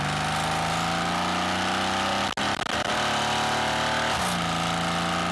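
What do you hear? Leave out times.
Mercedes-AMG C63's twin-turbo V8 running through a catless, valved Fi performance exhaust while driving, heard from a camera mounted on the car. The engine's pitch climbs and drops several times.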